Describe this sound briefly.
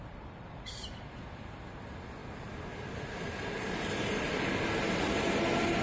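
ED4M electric multiple unit approaching and passing close by, growing steadily louder with a rising rumble of wheels on rails.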